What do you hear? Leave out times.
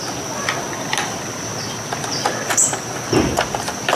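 Scattered light, sharp clicks of a screwdriver and small plastic parts being handled as the Brondell Swash 300 bidet's plastic water valve is screwed back together, over a faint steady high whine and hiss.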